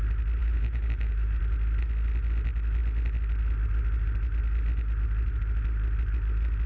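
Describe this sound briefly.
Aerobatic aircraft's piston engine idling steadily on the ground, its propeller turning, with a deep steady rumble.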